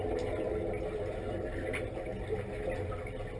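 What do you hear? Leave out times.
Steady mechanical hum heard underwater, several pitched tones held level over a low rumble, with a few faint ticks.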